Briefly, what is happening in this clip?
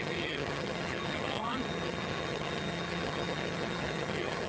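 GE CF6 turbofan engine being started on an Airbus A300-600, heard from the cockpit.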